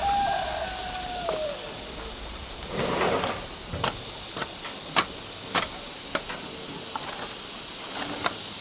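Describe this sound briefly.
Rural outdoor ambience.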